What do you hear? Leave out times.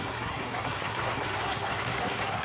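Running noise of a small open vehicle driving along a road: a steady low hum under an even rushing noise.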